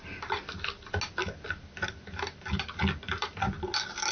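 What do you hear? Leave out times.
Spoon clinking and scraping against a drinking glass while stirring liquid: a faint run of irregular light clicks.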